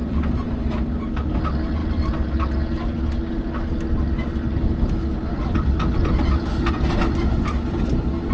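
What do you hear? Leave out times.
Open-sided parking-lot tram driving along at a steady speed: a constant engine drone with a low rumble, heard from aboard an open passenger car, with scattered light rattles and clicks.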